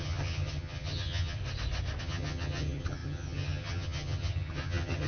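Scrubbing a wet mesh sneaker with soapy water: a steady run of quick rubbing strokes against the mesh.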